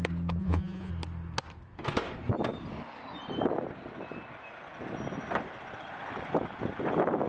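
A low, steady hum and a few sharp clicks as a door is opened and gone through; the hum cuts off about one and a half seconds in. Then footsteps crunch across gravel, about one a second.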